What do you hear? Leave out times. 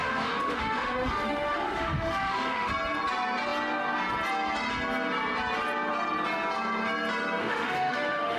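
Church tower bells rung in changes: a continuous run of many bells striking one after another in shifting order, with no break.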